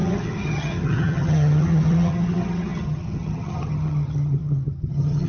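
Audi A5's 2.0-litre turbocharged four-cylinder engine with a tuned exhaust, accelerating through the gears, heard from inside the cabin. The pitch climbs, drops at a gearshift about a second in, climbs and holds, eases off, then rises sharply again near the end.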